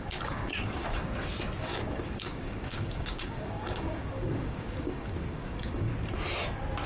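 Metal fork and spoon clicking and scraping against a plate as a pile of instant noodles is mixed and lifted, with chewing. The sharp clicks come irregularly.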